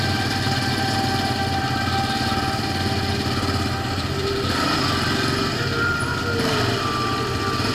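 ATV engine running steadily under the rider, with two short knocks, about four and a half and about six and a half seconds in.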